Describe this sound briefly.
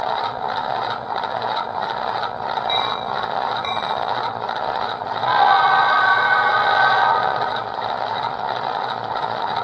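ESU Select sound decoder in an HO-scale Santa Fe PA/PB diesel locomotive pair, playing a recorded diesel engine running through a small speaker.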